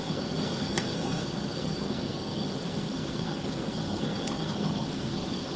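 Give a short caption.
Pot of beef and pork sinigang broth at a full rolling boil: steady bubbling.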